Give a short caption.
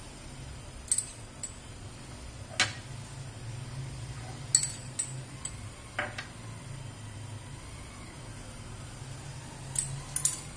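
A metal spoon clinking now and then against a small glass bowl and a steel plate as sauce is scooped and spread on bread slices. There are about ten light, scattered clinks and taps over a steady low hum.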